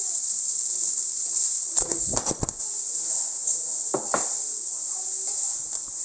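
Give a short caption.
Rice, cabbage and tomato stir-frying in a wok: a steady high sizzle.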